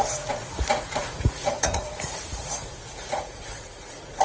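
A flat steel spatula stirring rose petals in sugar syrup in a stainless steel pot, scraping and tapping against the metal at irregular intervals, over the faint sizzle of the bubbling syrup.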